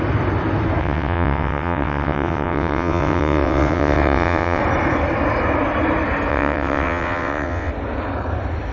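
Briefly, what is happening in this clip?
Jet noise from a Boeing 737 MAX 8's CFM LEAP-1B turbofan engines as the airliner comes in to land.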